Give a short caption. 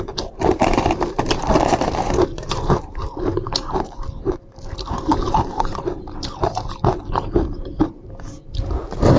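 Close-up biting and chewing of a frosty block of ice: irregular crunches bite after bite.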